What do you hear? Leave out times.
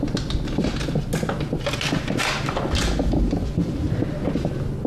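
Pen writing on paper: a run of short scratches and light taps.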